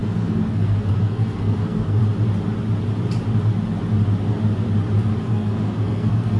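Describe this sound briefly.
A steady, low-pitched mechanical hum of a running machine or motor, with a couple of faint clicks.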